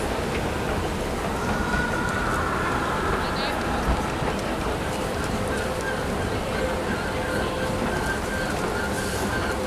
Meret Oppenheim-Strasse, Basel, Schweiz - Bahnhof SBB
Soundwalk from main entrance Centralbahnplatz past a playing band across the platform access gallery, listening to an announcement, on to the south entrance of the station. (Zoom H6, MS Microphone)